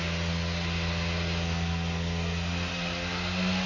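A steady low mechanical hum with a pitched drone.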